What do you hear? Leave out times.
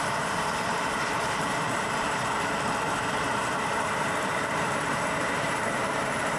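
Turbine engine and spinning rotor of a giant-scale RC AH-64 Apache model helicopter, a steady whine with rotor noise.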